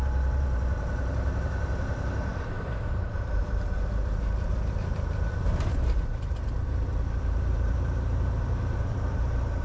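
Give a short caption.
Volvo semi truck's diesel engine running with a steady low rumble.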